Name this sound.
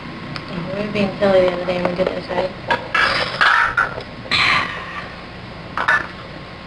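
toy blocks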